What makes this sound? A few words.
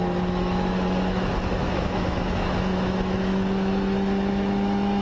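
race car engine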